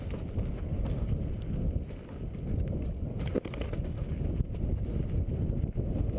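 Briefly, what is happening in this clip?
Wind rumbling on a helmet-mounted GoPro's microphone as a downhill mountain bike runs down a rocky dirt trail.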